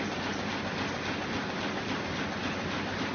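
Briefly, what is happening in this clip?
Web offset press line and its web stacker running: a steady mechanical clatter over a low hum, with no change in pace.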